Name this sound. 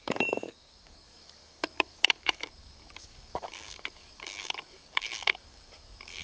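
hammer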